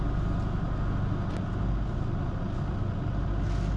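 Steady low drone of a fishing boat's onboard machinery running, with one faint click about one and a half seconds in.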